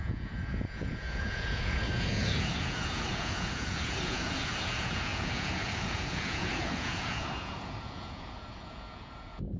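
Renfe high-speed electric train passing at speed: a broad rushing noise of wheels and air that builds about one and a half seconds in, holds for several seconds, then fades away. Near the end it breaks off abruptly into wind buffeting the microphone.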